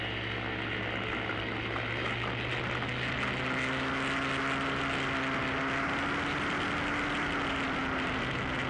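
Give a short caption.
Mosquito NRG hang-glider power harness, a small two-stroke engine driving a pusher propeller.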